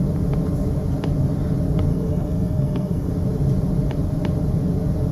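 Steady low room hum and rumble, with a few faint, short taps of a stylus writing on a tablet screen.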